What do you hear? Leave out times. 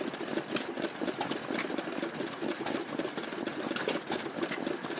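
Several vintage stationary engines running at once: a steady, dense mechanical clatter with many sharp clicks.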